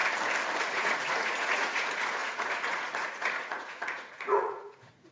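Audience applauding, the clapping dying away about four and a half seconds in. As it fades there is one short, loud pitched squeak.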